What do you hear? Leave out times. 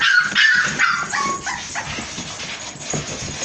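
Four-week-old pit bull puppies whining and yipping.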